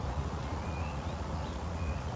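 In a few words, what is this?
bird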